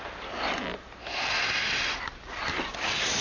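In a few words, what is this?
air pump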